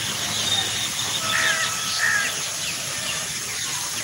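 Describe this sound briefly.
Covered freight wagons rolling slowly past, a faint low rumble.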